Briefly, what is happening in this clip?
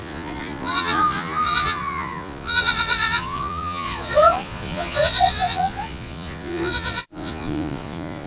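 Young goat bleating over and over, the calls coming thickest in the first two-thirds, with people's voices around it.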